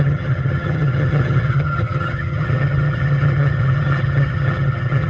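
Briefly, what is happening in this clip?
Triumph Thunderbird Storm's parallel-twin engine running at a steady cruising speed, mixed with the rush of wind past the bike.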